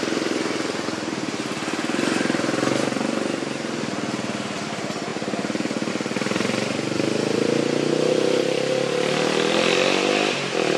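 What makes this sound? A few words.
engine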